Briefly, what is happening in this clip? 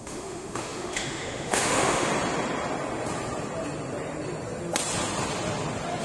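Badminton rally.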